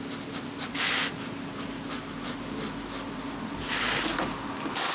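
Pen scratching on sketchbook paper in short, light strokes, then a much louder brief rustle near the end as the paper is shifted on the desk.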